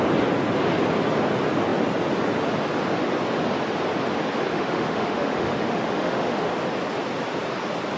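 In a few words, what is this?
ocean waves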